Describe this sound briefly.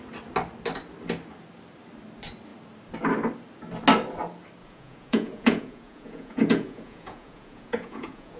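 Irregular metallic clicks and knocks of metal tools and parts being handled on a mini metal lathe, about fifteen in all, unevenly spaced.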